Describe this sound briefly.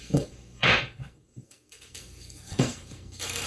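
Casino chips clacking and being set down on a felt-covered craps table: a few separate clacks and knocks.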